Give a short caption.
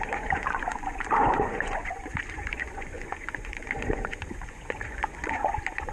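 Muffled underwater sound picked up by a submerged camera.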